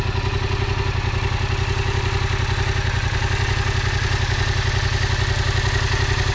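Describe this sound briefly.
Yamaha MT-07's 689 cc parallel-twin engine idling steadily through its stock exhaust.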